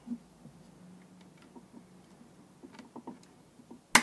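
Small clicks and taps of hands and tools working the plastic body of a Fimi X8 SE drone apart, with one sharp snap near the end that is much louder than the rest.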